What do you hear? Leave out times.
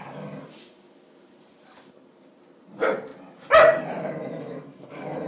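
A Dalmatian and her puppies barking and growling in short bouts.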